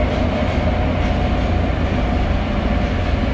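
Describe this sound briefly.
Tokyo Metro 02-series subway train running through a tunnel, heard from inside the car.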